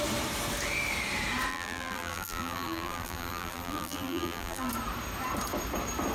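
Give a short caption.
JR West Special Rapid Service electric train pulling away from the platform: low running rumble with its traction motor whine gliding in pitch.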